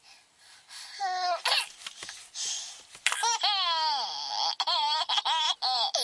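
Toddler laughing in high-pitched bursts, with one long laugh about two and a half seconds in that slides down in pitch.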